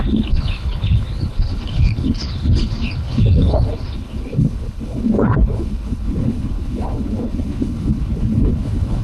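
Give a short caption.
Small birds chirping over a low, gusty rumble of wind on the microphone on open moorland.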